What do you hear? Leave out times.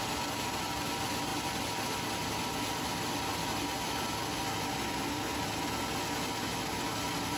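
Band sawmill running steadily between cuts, a constant machine noise with a fixed whine. The teak log on its carriage stays still rather than being fed through the blade.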